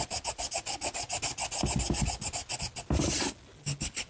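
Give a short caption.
Felt-tip marker scribbling on paper.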